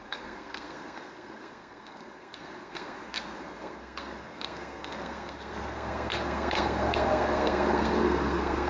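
Scattered light clicks of a metal spoon against a glass bowl while eating a thick pudding. About five and a half seconds in, a low droning noise of unclear source swells up and becomes the loudest sound.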